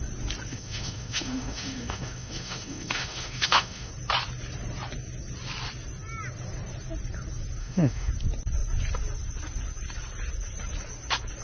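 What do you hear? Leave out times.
Steady high-pitched insect chorus, crickets or cicadas, trilling fast and evenly. Scattered faint clicks and a low rumble sit underneath.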